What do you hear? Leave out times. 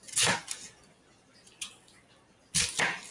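Kitchen knife cutting through Napa cabbage near its dense heart, each cut a short crunch ending in a tap on the cutting board. There are a few separate cuts.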